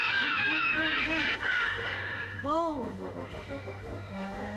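A dense chorus of many overlapping animal calls for about the first two seconds, then a single clear cat meow near three seconds in, followed by a few fainter rising mews.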